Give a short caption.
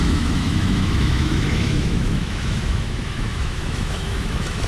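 Wind buffeting the microphone of a camera on an electric scooter riding along a road, a steady low rumble with road noise.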